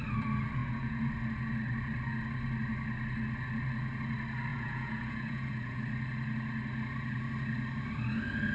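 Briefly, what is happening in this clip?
Motorcycle engine idling and running at low speed.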